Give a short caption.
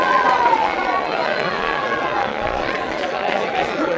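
Voices calling and shouting across an open-air football pitch during play, several overlapping.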